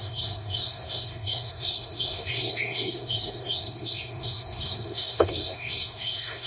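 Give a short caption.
Rainforest insect chorus.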